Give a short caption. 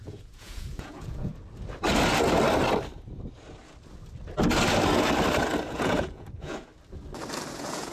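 Snow shovel blade scraping snow along a paved driveway in long pushes.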